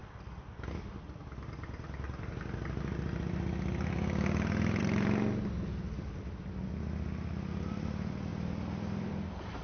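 A motor vehicle's engine passing by: a low, steady engine hum builds over a few seconds, is loudest around the middle, then fades away.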